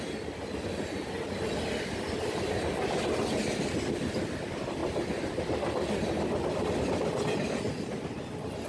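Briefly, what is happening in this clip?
Freight train cars (covered hoppers, tank cars and boxcars) rolling past close by, their steel wheels clicking over the rail joints over a steady rumble.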